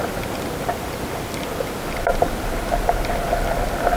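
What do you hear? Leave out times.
Underwater ambience.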